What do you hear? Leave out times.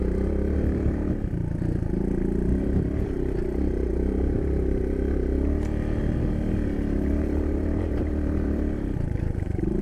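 Suzuki DR200's single-cylinder engine running continuously while riding a dirt trail, its revs rising and falling with the throttle.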